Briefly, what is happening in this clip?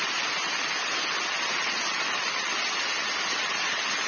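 Small waterfall, thin streams of water falling from a rocky ledge and splashing into a shallow pool: a steady, even rush of falling water, mostly bright hiss.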